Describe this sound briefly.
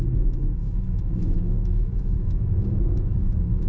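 Steady low rumble of road and engine noise inside a moving car's cabin.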